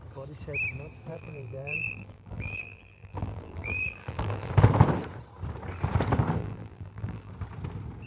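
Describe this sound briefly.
Spectators shouting encouragement as downhill mountain bikers race past on a dusty forest track.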